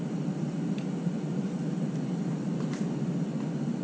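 Steady background hiss with a couple of faint clicks, about one and three seconds in.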